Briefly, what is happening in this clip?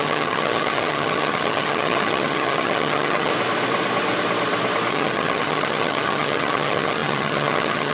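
2000 Honda Accord's 2.3-litre four-cylinder engine idling steadily.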